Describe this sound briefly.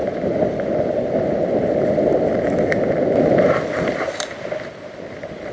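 Muffled, steady rumble of wind buffeting and tyre noise picked up by a camera riding a mountain bike down a dirt forest trail, with a few faint clicks and rattles.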